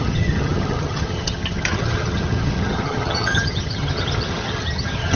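Outdoor ambience: a steady low rumble, with faint bird chirps about two thirds of the way through and a few louder knocks near the end.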